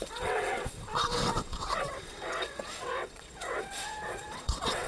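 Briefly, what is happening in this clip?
Dog whining and whimpering in a long run of high cries that rise and fall in pitch, one after another.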